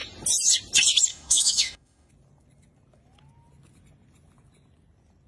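Baby macaque screaming in a rapid series of short, shrill cries, about two a second, which stop abruptly about one and a half seconds in, leaving only faint background.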